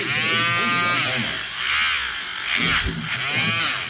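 Electric podiatry nail drill with a sanding band grinding down a thickened toenail. Its motor whine keeps sweeping up and down in pitch as the band bears on the nail and eases off.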